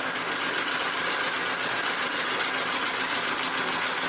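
Singer 66 treadle sewing machine running steadily, its needle stitching through a quilt in free-motion quilting with a fast, even clatter.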